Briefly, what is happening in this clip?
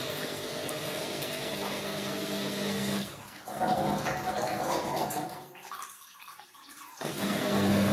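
Amica WA 14680 W front-loading washing machine taking in water: a steady rush of inflowing water with a low hum.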